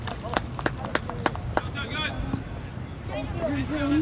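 Sharp, irregular clicks several times a second through the first half, then distant voices calling out across a soccer field from about two seconds in.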